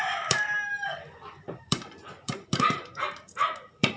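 Popcorn kernels popping in a glass-lidded pan, as single sharp pops every second or so. A rooster crows near the start, the loudest sound, its call falling at the end. A dog barks several times in the second half.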